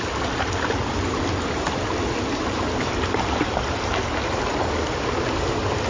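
Small stream running with a steady rushing trickle, with a couple of light clicks about halfway through.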